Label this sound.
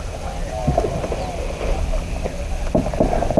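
kayak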